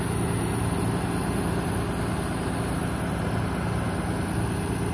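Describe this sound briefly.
A 2015 Ford F-750 bucket truck's engine runs steadily near idle while the hydraulic aerial boom is being worked.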